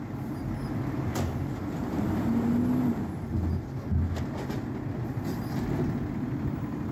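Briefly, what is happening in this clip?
Automated side-loader garbage truck running.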